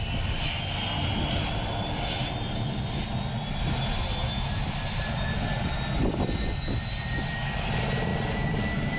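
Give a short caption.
RAF Puma helicopter's twin turbine engines running, with a steady low rumble under a high whine that climbs slowly and steadily in pitch, as the turbines speed up.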